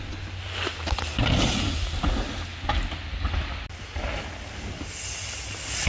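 Mountain bikes riding a loose dirt trail feature: tyres rolling and scrubbing over dirt, a few sharp knocks about half a second in, then a rising rush of tyre and wind noise that turns loud near the end as a rider comes through close by.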